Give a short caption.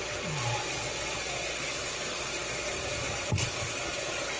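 Water running steadily from a kitchen tap.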